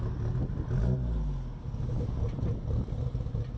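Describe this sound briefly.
Ford Mustang SVO's 2.3-litre turbocharged four-cylinder engine running, freshly started on a new engine harness. It idles and is revved in several short blips that rise and fall.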